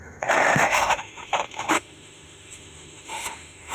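Metal ladle stirring and scraping fried onion, tomato and spice masala against the bottom of an aluminium pressure cooker: a rough scrape about half a second in, then sharp metal clinks near two seconds and again at the end.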